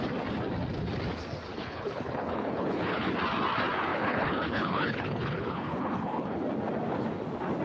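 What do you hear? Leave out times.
Loud, steady wind noise buffeting the microphone on a moving motorcycle, a dense rush with the bike's running noise blended in.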